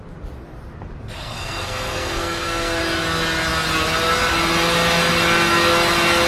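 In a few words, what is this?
power tool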